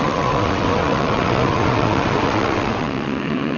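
Fire truck siren winding down in a slow falling tone over loud engine and road noise. Just before the end there is an abrupt break, and another siren starts to rise.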